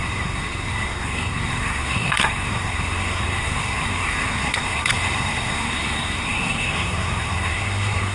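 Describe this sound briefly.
Off-road vehicle engine running steadily as it drives along a dirt trail, heard from on board.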